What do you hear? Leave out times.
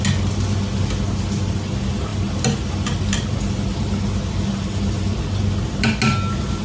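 A spoon stirring boiling chicken curry in a stainless steel pot, with scattered clicks and scrapes of metal against the pot over a steady low hum.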